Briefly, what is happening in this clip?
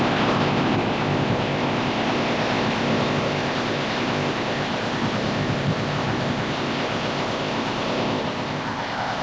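Surf breaking on a sand beach: a steady, even rush of waves.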